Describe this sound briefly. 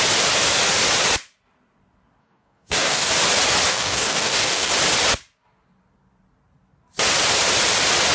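Compressed air blasting out of a Clarke Shhhh compressor's tank fitting in nine sharp-edged hissing releases, the later ones shorter and closer together.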